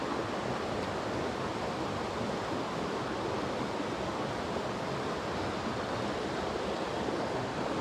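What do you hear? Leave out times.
Steady rush of stream water flowing over rocks.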